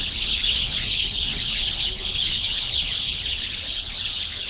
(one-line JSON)
{"title": "Tempelhofer Feld, Berlin, Deutschland - chatty sparrows in a bush", "date": "2015-02-01 14:55:00", "description": "these sparrows could be heard from quite afar, it must have been hundreds of them.\n(SD702, AT BP4025)", "latitude": "52.48", "longitude": "13.42", "altitude": "53", "timezone": "Europe/Berlin"}